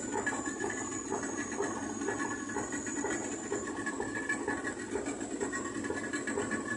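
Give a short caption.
Marine diesel engine running steadily with a regular knocking beat, over a steady hiss.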